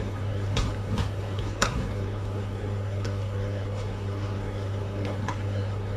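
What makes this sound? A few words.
hand tools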